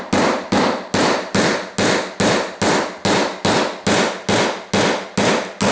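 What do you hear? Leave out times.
A hammer repeatedly striking a nail being driven through an iPod touch into a wooden block.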